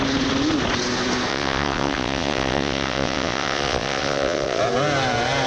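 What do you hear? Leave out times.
Dirt bike engine racing hard, heard from on board: the engine note climbs under throttle and drops sharply at each upshift, several times over, with wavering, falling revs in between as it slows for corners.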